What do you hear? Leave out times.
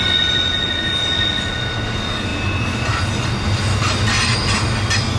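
Train rolling past with its steel wheels squealing on curved track. Several high, held screeches come and go over a steady low rumble, with scattered clanks from the cars.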